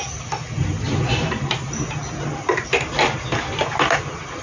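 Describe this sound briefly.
Scattered light clicks and taps, about seven, as the plastic front-panel board of a car stereo is handled, over a faint low hum.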